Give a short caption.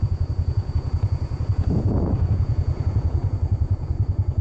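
Small motorbike engine running at low speed, with fast, even exhaust pulses and a steady high-pitched whine above it.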